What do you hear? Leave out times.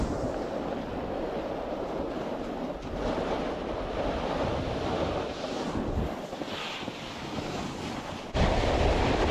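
Snowboard sliding and scraping over snow while riding downhill, with wind rushing on the microphone.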